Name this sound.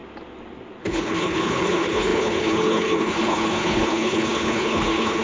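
mixer grinder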